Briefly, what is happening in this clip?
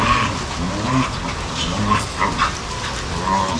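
Shelter dogs play-wrestling, with short, low, wavering vocal sounds and scattered light scuffles and clicks. Faint human voices sit in the background.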